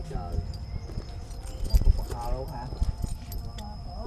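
People talking briefly in the background, with scattered light knocks and clicks, the loudest about two seconds in. A thin steady high-pitched tone runs underneath.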